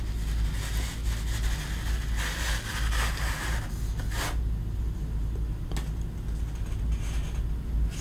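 Handling noise: scattered rustles and scrapes over a steady low hum, with a cluster of sharper scrapes near the end.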